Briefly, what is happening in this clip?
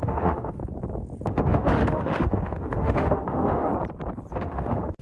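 Wind buffeting the microphone: a loud, gusty low rush that rises and falls in strength.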